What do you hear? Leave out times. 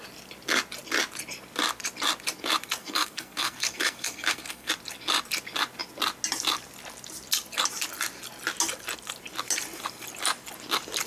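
Close-miked eating of spicy chewy instant jjolmyeon noodles.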